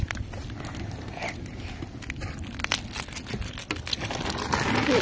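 Thin plastic snack packet crinkling and crackling as a small child handles it and eats from it, in irregular small clicks that grow busier near the end.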